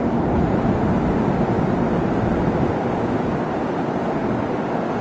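Steady rushing noise of an Aichi Loop Railway 2000 series electric train standing at the platform with its onboard equipment running, just before departure.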